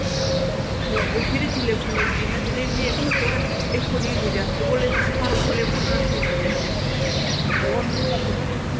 Ικονίου, Λυκούργου Θρακός και, Ξάνθη, Ελλάδα - Park Megas Alexandros/ Πάρκο Μέγας Αλέξανδρος- 09:30
Quiet ambience, birds singing, person passing by, light traffic.
Περιφέρεια Ανατολικής Μακεδονίας και Θράκης, Αποκεντρωμένη Διοίκηση Μακεδονίας - Θράκης, 12 May 2020